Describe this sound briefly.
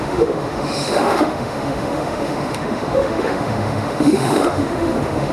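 A steady mechanical hum mixed with running-water noise.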